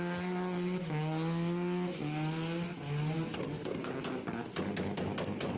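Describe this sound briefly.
Bridgeported turbo 13B rotary engine in a Toyota KE25 Corolla revving hard during a burnout, its pitch swinging up and down repeatedly.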